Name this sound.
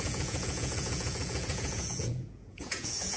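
sewing machine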